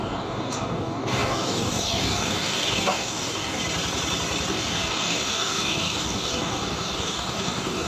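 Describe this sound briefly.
Homemade circular log saw running steadily.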